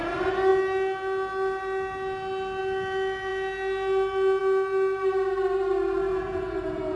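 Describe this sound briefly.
Air-raid siren wailing.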